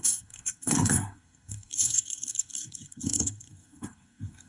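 Chunky acrylic chain-link necklace and its silver-tone metal chain clacking and jingling as it is picked up and handled, in several short bursts, the loudest about a second in.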